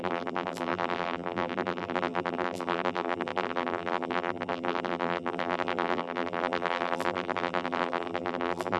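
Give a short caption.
Steady, loud rush of airflow over the microphone of a camera mounted on a hang glider in flight.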